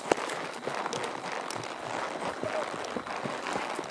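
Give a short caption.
A horse being ridden along a brushy dirt trail, heard from the saddle: irregular clicks and rustling over a steady noisy background, with no clear rhythm.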